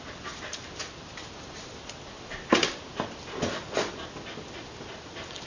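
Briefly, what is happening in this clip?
A dog panting, broken by short, sharp noises.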